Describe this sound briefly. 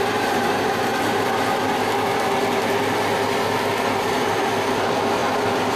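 Handheld gas kitchen torch burning with a steady hissing flame as it sears the surface of braised pork.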